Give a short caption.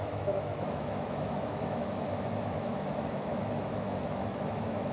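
Charcoal forge fire burning with a steady rushing noise and a faint steady hum underneath.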